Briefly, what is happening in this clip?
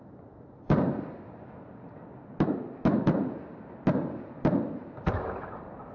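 6-inch aerial firework shells bursting overhead.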